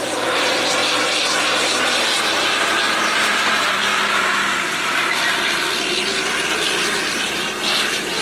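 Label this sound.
tractor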